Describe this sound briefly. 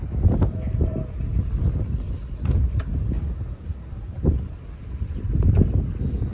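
Wind noise on the microphone, a low rumble swelling and falling in gusts, with a few faint clicks.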